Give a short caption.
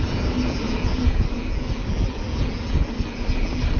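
Ride noise from a mountain bike at speed on a dry, dusty dirt trail: wind buffeting the camera microphone over tyres rolling and the bike rattling, a continuous uneven rush.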